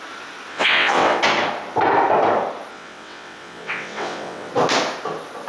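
Pool balls clacking during play: a cue strike and a quick run of ball-on-ball clicks and knocks about half a second in, then a second, smaller run of clicks about four seconds in.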